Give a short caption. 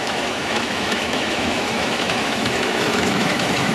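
Model railway train running on the track: wheels rattling and clicking over the rail joints, growing louder as a rake of coaches passes close.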